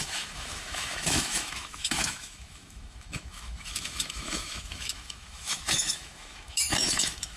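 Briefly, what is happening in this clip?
Half a dozen short, sharp knocks and clicks at irregular intervals, over faint background noise.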